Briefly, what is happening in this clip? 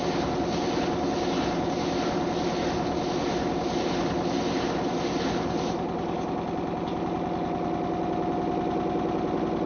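LG AiDD Steam direct-drive washing machine in its final spin, the drum spinning at speed: a steady motor whine over a drum rumble, its pitch creeping slightly upward.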